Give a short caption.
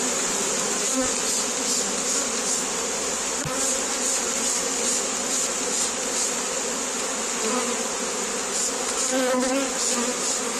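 Honey bees buzzing steadily from an opened hive of a calm colony.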